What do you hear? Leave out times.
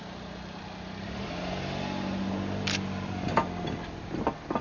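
Diesel engine of a KiHa 120 railcar running as it passes at a distance.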